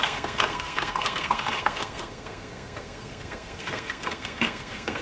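Metal spoon stirring hot cocoa in paper cups: light, quick clicking and scraping that thins out midway and picks up again near the end.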